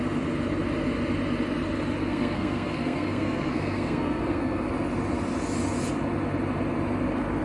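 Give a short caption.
Class 91 electric locomotive pulling away from the platform: a loud, steady hum.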